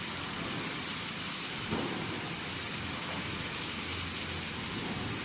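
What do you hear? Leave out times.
Automatic steel wire mesh welding machine running in the workshop: a steady hiss.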